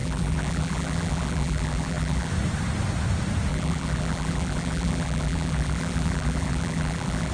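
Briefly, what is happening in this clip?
A wide waterfall pouring over rock ledges into a plunge pool: a steady, unbroken rush of falling water, full and deep with a hiss on top.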